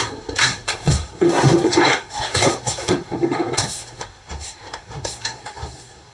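Steel PC case and its motherboard tray being pushed and pulled by hand: a run of clicks, knocks and metal rubbing, thinning to scattered clicks after about four seconds. The tray does not slide free.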